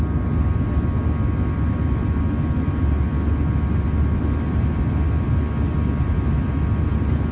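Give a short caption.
Jet airliner in flight, heard from inside the cabin: the steady low rumble of the turbofan engines and rushing air, with faint steady whining tones above it.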